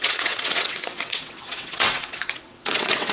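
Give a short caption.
A plastic potato-chip bag crinkling and rustling as it is handled, in quick irregular crackles.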